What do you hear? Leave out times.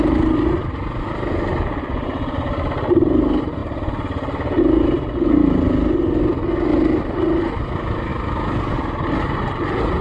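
Single-cylinder four-stroke dirt bike engine running under load on a trail, revving up and down in short surges as the throttle is worked.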